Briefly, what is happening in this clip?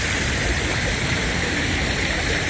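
Tiered stone fountain's jets splashing into their basin: a steady rushing of falling water, with city traffic running underneath.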